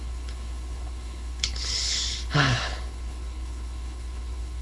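A man sighs about two seconds in: a small lip click, a breathy exhale, then a short low voiced 'hm' that falls in pitch.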